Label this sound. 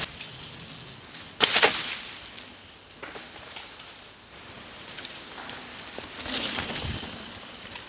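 bike tyres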